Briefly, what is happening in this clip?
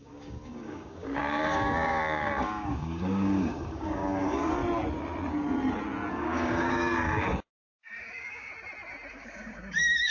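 Water buffalo lowing.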